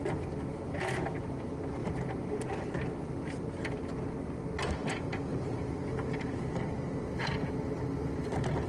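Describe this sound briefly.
A steady mechanical hum, with a handful of short clicks and knocks of parts and tools being handled scattered through it.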